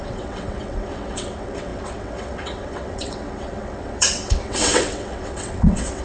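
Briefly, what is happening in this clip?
Close-miked eating of Trix cereal in milk with a wooden spoon from a glass bowl. Faint clicks come first.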